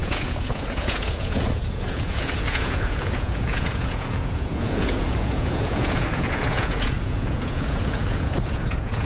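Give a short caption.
Wind buffeting the microphone of a rider-mounted camera on a fast downhill mountain-bike run, over a steady rumble of tyres on dirt and frequent knocks and rattles as the bike hits bumps.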